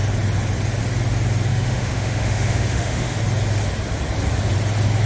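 Sea waves washing and breaking over shoreline rocks in a steady wash, with a steady low engine drone underneath.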